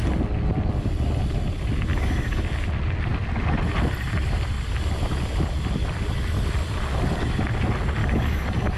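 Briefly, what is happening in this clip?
Wind buffeting the microphone of a camera riding along on a moving mountain bike: a loud, steady low rumble of rushing air.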